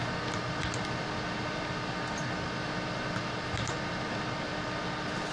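A few computer keyboard keystrokes in two small clusters, about a second in and again about four seconds in, over a steady background hiss with a faint hum.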